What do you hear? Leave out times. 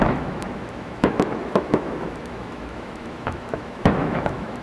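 Aerial fireworks shells bursting: an irregular string of sharp bangs and booms, each trailing off in an echo, with smaller pops between them.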